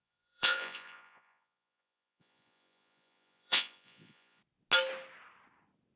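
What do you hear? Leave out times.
Suppressed rifle fire at long range, in two pairs.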